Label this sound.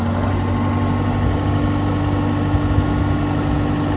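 skid steer engine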